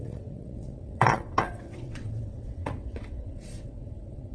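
Glass mixing bowl being set down on the kitchen counter: two sharp clinks close together about a second in, then a lighter knock and a short scrape.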